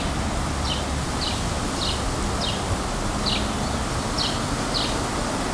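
A bird calling over and over: short, high, falling chirps at a steady pace of about one and a half a second, over a low steady hum and outdoor background noise.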